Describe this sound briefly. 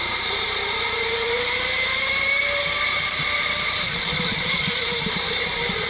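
Indoor go-kart motor whining as the kart laps, its pitch rising as it accelerates and dropping as it slows for each corner, over and over.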